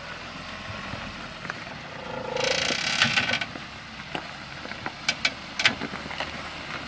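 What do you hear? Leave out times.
Toyota pickup's engine running low and slow as the truck crawls over rock ledges.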